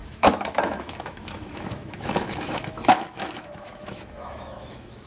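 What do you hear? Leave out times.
Clear plastic bag crinkling as rubber toys are pulled out of it.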